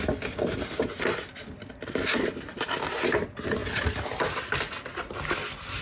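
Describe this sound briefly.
A printed A4 paper sheet being folded along its scored creases and handled, rustling, with a few sharper crackles.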